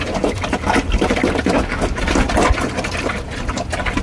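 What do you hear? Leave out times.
American Guinea Hog cross piglets feeding on wet grain mash and water from tubs: faint, irregular chewing, smacking and slurping.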